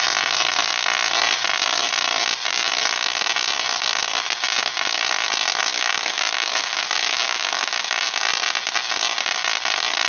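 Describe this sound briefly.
Spark-gap Tesla coil firing, with a single arc from its toroid striking a grounded rod: a loud, steady electrical crackle of sparks.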